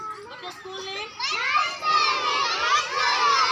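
A large group of young children shouting together in chorus, breaking in about halfway through after a quieter stretch with a single lower voice.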